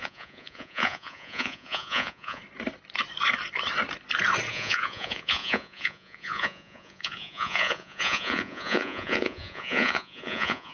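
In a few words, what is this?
spoon on frost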